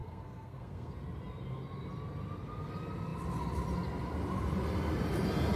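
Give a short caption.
Electric tram passing close.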